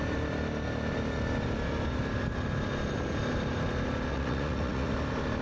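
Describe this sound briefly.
ATV engine running steadily while riding at road speed, its pitch sagging and rising a little now and then as the speed changes.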